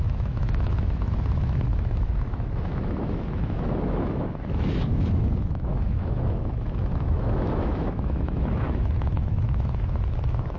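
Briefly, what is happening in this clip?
Wind buffeting the helmet camera's microphone during a descent under an open parachute canopy.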